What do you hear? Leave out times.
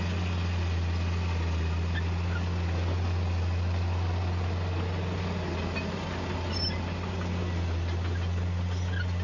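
Heavy diesel engines of a Shantui bulldozer and a dump truck running steadily, with scattered clatter of stones.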